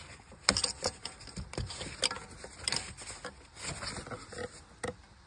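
Hand work in a diesel engine bay: a tool and rag-wrapped hand clicking and knocking against the engine's hoses and fittings, in irregular single knocks with scuffing and rustling between them.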